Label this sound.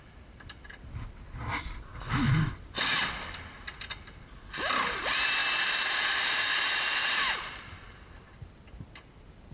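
air ratchet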